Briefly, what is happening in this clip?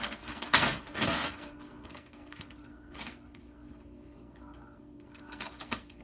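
Wrapping paper being ripped off a gift box in quick crackling tears.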